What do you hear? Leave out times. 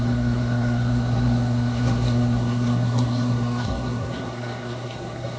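Low, steady electrical hum of a reef tank's water pump, with faint scattered ticks over it.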